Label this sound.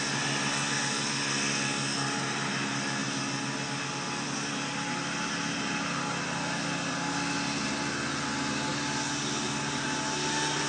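engine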